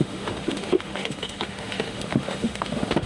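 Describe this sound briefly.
Rain falling.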